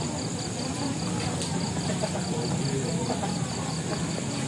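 Insects chirping in an even, rapid pulse, about five a second, with a steady high hiss. Beneath it is the low murmur and shuffle of a crowd walking along a station platform.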